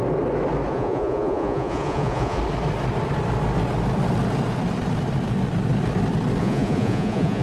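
Water jets of an automatic gantry car wash spraying over the car, heard from inside the cabin: a loud, steady rushing roar that starts suddenly and turns hissier about one and a half seconds in.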